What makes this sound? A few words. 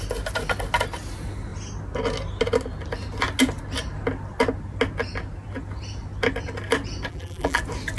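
screwdriver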